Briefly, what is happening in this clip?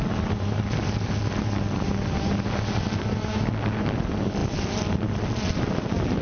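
DJI Phantom 2 quadcopter's electric motors and propellers humming, heard from the camera on board, with wind rushing over the microphone. The hum holds a steady pitch.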